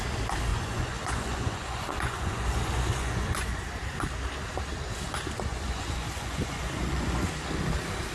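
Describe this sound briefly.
Concrete paving stones clacking sharply as they are set down against one another, about a dozen separate knocks at irregular intervals. Underneath is the low, steady idle of a Hidromek 102S backhoe loader's diesel engine.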